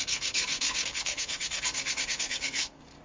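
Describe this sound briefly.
Sanding on a rusted pressed-steel toy part.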